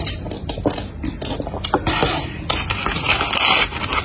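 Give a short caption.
Close-up eating sounds: a burger chewed with wet mouth clicks and lip smacks.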